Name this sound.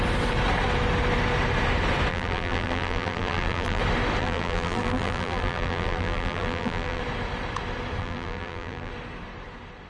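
ambient noise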